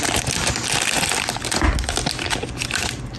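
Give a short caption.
Foil-topped wrapper of an Absolute football-card rack pack being crinkled and torn open by hand: irregular crinkling with sharper tearing bursts.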